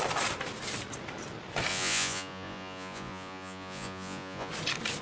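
Sheet of drafting paper rustling and crinkling as it is unrolled and smoothed flat on a table, in a few short bursts with a light knock about two seconds in.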